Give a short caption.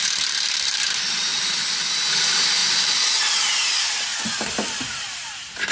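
Snap-on 1/2-inch impact wrench running on a rear shock absorber's mounting bolt, loosening it.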